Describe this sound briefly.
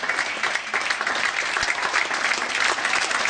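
Audience applauding, a steady, dense clapping that does not let up.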